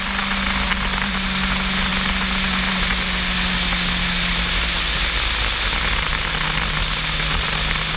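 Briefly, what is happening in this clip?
Motorcycle engine running at a steady cruise under heavy wind rush. The engine note dips and rises gently a few times with small throttle changes.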